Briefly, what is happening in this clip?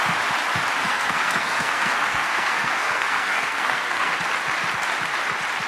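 Large audience applauding.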